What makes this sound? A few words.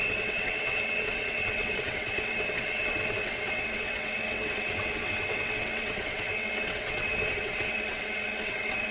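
hand mixer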